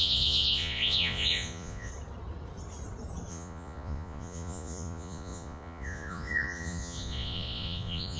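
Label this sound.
insects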